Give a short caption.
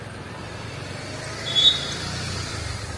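A motor vehicle passing on a city street.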